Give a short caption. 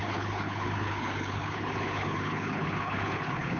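Swaraj 744 FE tractor's three-cylinder diesel engine running steadily as the tractor drives past pulling a trailer.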